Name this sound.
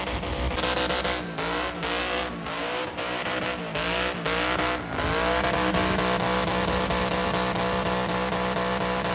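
pickup truck engine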